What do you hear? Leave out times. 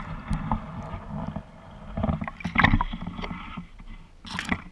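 Water sloshing and splashing right at the microphone of a camera at the lake's surface.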